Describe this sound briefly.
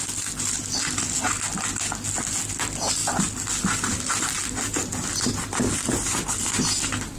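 Bubble-wrap plastic packaging crinkling and rustling as it is handled by hand, in many irregular small crackles.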